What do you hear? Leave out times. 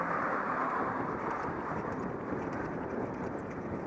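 Steady rushing noise of riding a bicycle along a lane: wind on the microphone mixed with the tyres rolling over the road surface.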